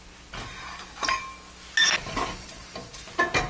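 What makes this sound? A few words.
metal parts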